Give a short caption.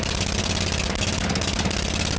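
Push mower's small single-cylinder OHV engine running steadily, a fast, even crackle of firing pulses over a low hum.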